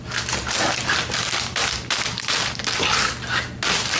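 Clear plastic bag shaken and crinkled in a rapid series of rustling bursts.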